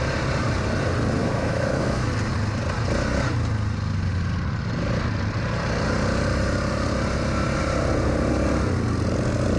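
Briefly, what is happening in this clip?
ATV engine running close to the microphone as the quad is ridden over sand trails, its note rising and falling as the throttle is worked.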